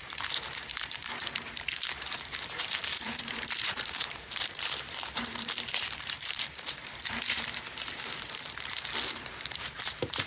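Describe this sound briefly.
Thin clear plastic bag crinkling and rustling in a stream of fine crackles as a vinyl figure is handled inside it and taken out.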